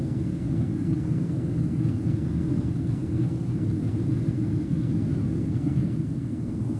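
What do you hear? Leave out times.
Steady airliner cabin noise on a night approach: the low rumble of the engines and airflow heard from inside the cabin.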